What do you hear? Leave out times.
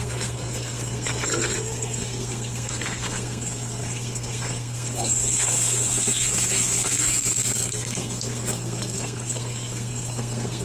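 A soapy cloth diaper being scrubbed by hand in a laundry sink: wet, lathered fabric rubbing and squelching.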